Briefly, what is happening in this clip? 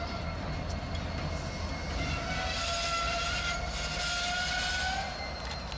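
Diesel locomotives running light engines, led by an EMD SD70ACe, with a steady low engine rumble and a thin steady squeal from the wheels.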